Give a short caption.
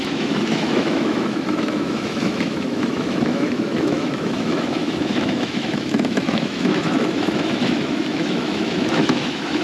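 A dog sled gliding over packed snow at speed: steady hiss and scrape of the runners, with wind buffeting the microphone.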